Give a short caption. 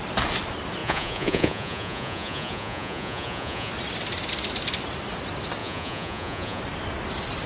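Outdoor ambience: a steady low hiss with faint bird chirps coming and going.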